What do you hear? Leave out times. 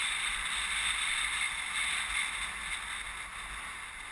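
Steady rush of wind on the microphone and road noise from a bicycle riding in city traffic.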